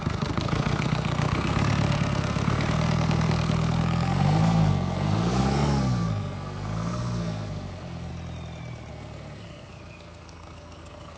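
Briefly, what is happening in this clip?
A 1999 Isuzu 4HE1 four-cylinder turbodiesel truck engine running on a test stand.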